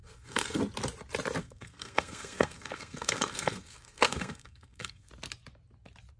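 Plastic candy bags and wrappers crinkling as they are handled: a dense run of rustles and crackles about a half to four and a half seconds in, then a few lighter rustles.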